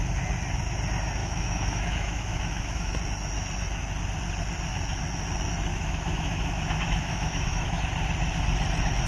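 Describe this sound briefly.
Low rumble of an approaching diesel locomotive and train, growing steadily louder.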